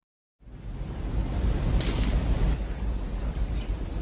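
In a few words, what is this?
outdoor ambience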